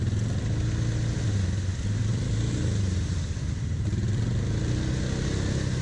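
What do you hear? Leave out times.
ATV engine running steadily near idle.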